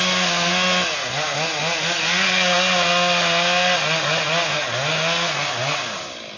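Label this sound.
chainsaw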